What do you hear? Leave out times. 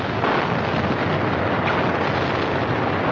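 Naval gunfire and explosions on an old film soundtrack.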